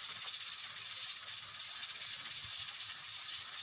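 Sliced onions, ginger and whole spices sizzling steadily in hot ghee.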